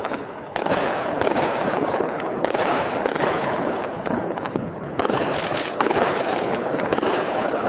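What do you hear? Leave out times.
Aerial fireworks going off without a break.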